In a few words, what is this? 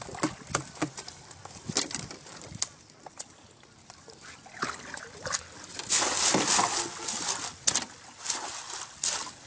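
water splashing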